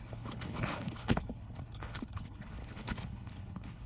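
Chrome buckle on a leather Triumph saddlebag being undone by hand: irregular metal clinks and clicks as the leather strap is worked back through the buckle.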